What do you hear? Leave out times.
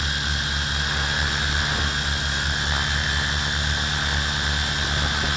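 Multirotor drone's electric motors and propellers whirring steadily while it hovers, heard up close from its own onboard camera: a loud, constant whine with slight wavers in pitch.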